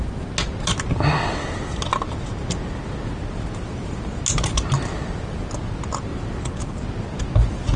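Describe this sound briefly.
Pliers snipping and prying apart an oil pressure sensor's small metal and plastic parts: irregular sharp clicks and snaps.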